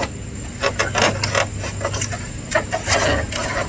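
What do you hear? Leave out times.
Painter's tape being pressed and smoothed by hand along the edge of a truck grille: faint, scattered crinkles and rubs over a steady low hum.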